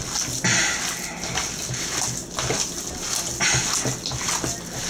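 Hands squeezing and kneading raw ground-beef meatloaf mix in a large stainless-steel bowl: irregular wet squelching and squishing, a few squeezes a second.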